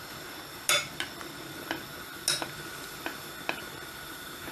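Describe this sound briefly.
A metal spoon clinking against a glass saucepan of melting chocolate, cream and butter.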